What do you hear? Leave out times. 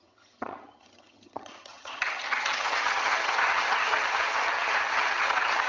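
Audience applauding in two rounds.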